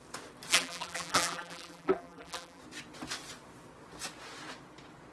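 A few scattered light clicks and taps, bunched between about a half and two seconds in, then fainter ticks.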